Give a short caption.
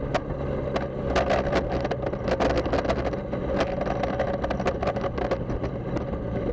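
Kolb Mark III ultralight's engine running as the aircraft rolls along the runway and taxis, with bursts of wind noise on the microphone.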